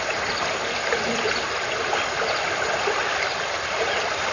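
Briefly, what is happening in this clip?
Shallow, muddy river water flowing steadily, an even rush with no splashes, with a constant thin high whine over it.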